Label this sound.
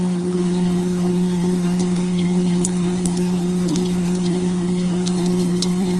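handling clicks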